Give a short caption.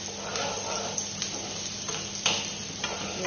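Chopped onions sizzling in hot oil in a frying pan, being sautéed until brown, while a wooden spoon stirs them with irregular scraping clicks against the pan.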